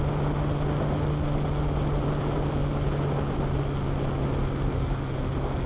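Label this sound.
motorcycle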